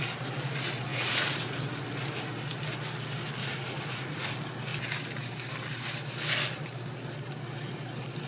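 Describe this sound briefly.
Restaurant kitchen work sounds.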